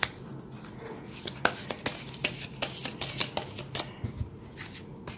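Tarot cards being handled and drawn from the deck: an irregular scatter of soft clicks and flicks of card against card.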